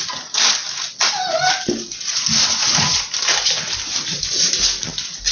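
German shorthaired pointer puppies playing, with scuffling noise and a short whining yelp about a second in.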